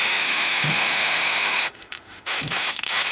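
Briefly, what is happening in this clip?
Aerosol can of black spray paint hissing as it sprays metal drawer handles.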